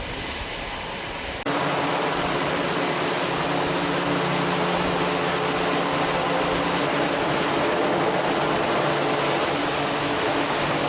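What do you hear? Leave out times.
Jet aircraft engines running on an aircraft carrier's flight deck, a steady noise.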